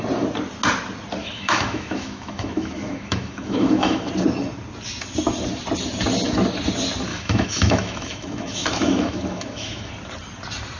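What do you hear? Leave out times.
A ladle stirring thick rice in a large aluminium pot: scraping through the rice, with sharp knocks and clicks against the pot several times.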